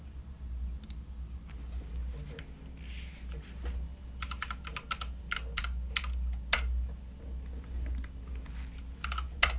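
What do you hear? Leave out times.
Computer keyboard typing in short bursts of keystrokes with pauses between, over a low steady hum.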